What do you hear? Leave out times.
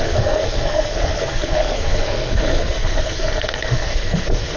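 Muffled underwater sound picked up by a camera submerged in lake water.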